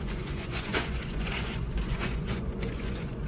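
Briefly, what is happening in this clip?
Plastic takeout bag rustling and crinkling irregularly as it is held up and shifted about, over a low steady rumble.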